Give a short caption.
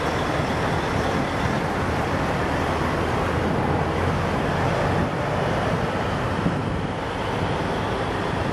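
Wind buffeting the microphone over a steady low vehicle drone.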